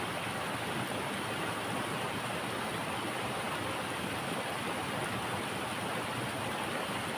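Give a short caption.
Fast, shallow rocky stream rushing and splashing over boulders in small cascades: a steady rush of water.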